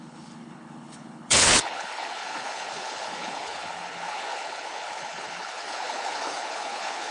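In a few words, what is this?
boat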